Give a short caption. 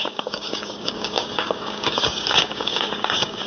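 Small packaging being unwrapped by hand.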